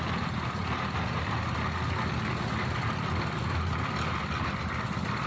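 A small engine on site machinery running steadily at an even speed.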